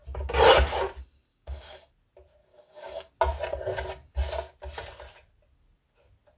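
Paper and card being handled and rubbed on the work surface: a series of about six short rasping rubs, the first the loudest.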